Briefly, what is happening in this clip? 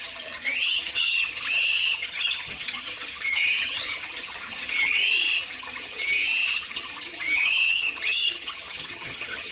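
Young caged songbird calling.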